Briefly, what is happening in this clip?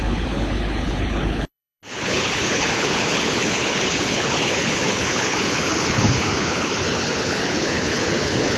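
Swollen, muddy floodwater rushing past in a steady, loud roar, with wind on the microphone.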